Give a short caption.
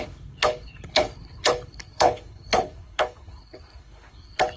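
Wood being chopped by hand with a blade tool.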